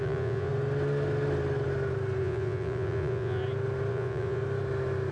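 Ski-Doo snowmobile engine running at a steady speed, its pitch easing down near the end.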